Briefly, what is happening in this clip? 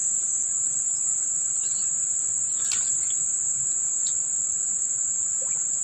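Steady, shrill insect drone that holds one high pitch without a break.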